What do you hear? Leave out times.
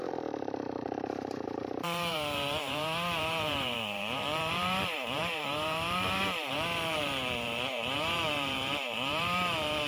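Mini chainsaw cutting into a rubber tree trunk, the engine revving up and down again and again.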